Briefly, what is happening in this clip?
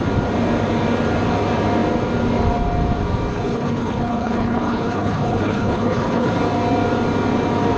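Industrial air compressor running steadily: a constant loud mechanical drone with a whine of several steady tones over it.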